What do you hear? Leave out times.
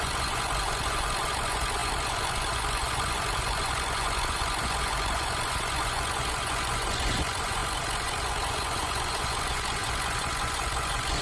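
Ford 7.3 Power Stroke V8 turbo-diesel idling steadily with its oil fill cap off. A few brief light knocks come through over the engine.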